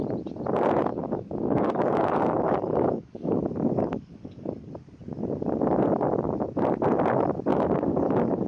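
Wind buffeting the microphone in irregular gusts, a loud rushing noise that swells and dies away every second or two.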